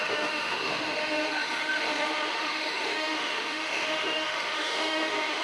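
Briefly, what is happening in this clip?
Coal hopper wagons of a freight train rolling past at close range: a steady rumble and rattle of wheels on rails with faint steady ringing tones.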